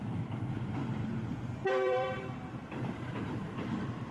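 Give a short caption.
GEU40 diesel-electric locomotive hauling an express train slowly past a station platform: steady rumble of the engine and wheels.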